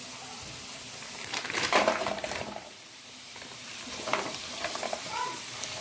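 Garlic and chopped peppers sizzling in butter and oil in a nonstick pan while a silicone spatula stirs them; about one and a half seconds in, the sizzle surges loudly as raw peeled shrimp go into the hot pan. The sizzling cuts off abruptly near the end.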